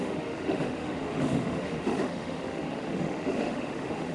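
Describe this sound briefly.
KiHa 54 diesel railcar running along the line, heard from inside the cab: a steady rumble of engine and wheels on the rails, with occasional clicks from the track.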